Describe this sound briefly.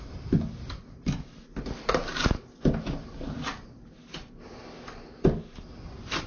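A flat plastic spreader scraping and smoothing wet white paste over a wall and a board, in many short, irregular strokes.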